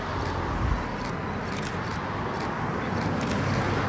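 Approaching train: a steady rumble that slowly grows louder, with light ticks about twice to three times a second.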